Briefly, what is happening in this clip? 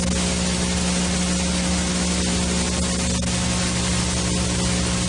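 VHS tape playback noise: a steady hiss with a low electrical hum.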